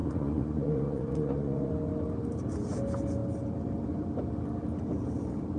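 Steady low rumble inside a parked car, with faint scratching of a pen on paper.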